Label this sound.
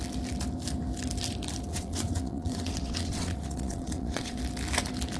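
snack wrapper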